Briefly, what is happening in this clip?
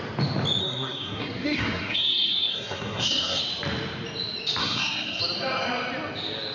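Live basketball game in an echoing gym: the ball bouncing on the court, sneakers squeaking on the floor, and players' voices calling out.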